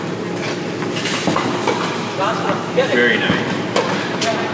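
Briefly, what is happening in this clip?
Tennis balls being hit by racquets and bouncing on an indoor court: a handful of sharp pops at irregular intervals.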